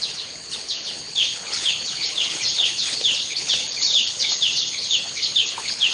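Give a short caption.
Insects calling.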